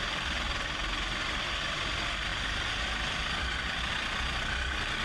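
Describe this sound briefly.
A 270 cc four-stroke rental kart engine running hard at race speed, heard from on board the kart.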